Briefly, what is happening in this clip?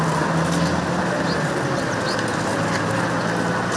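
Military vehicle engines running with a steady low hum over general outdoor noise.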